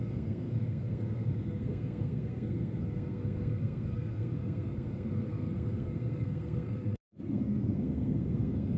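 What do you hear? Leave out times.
Steady airliner cabin rumble from the engines and air, heard at a window seat.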